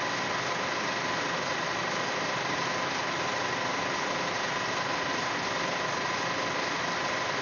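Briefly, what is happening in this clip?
Steady hiss with a constant high-pitched hum, unchanging throughout.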